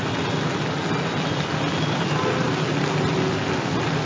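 Grated white pumpkin cooking in milk and condensed milk in a pan, bubbling and sizzling steadily as the mixture thickens.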